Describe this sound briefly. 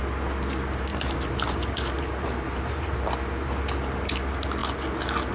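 Close-up crunching and clicking of someone chewing and handling raw vegetables.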